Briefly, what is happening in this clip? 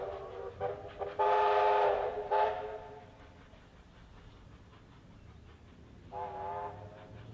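NSWGR 32-class steam locomotive's whistle blown in a series of blasts.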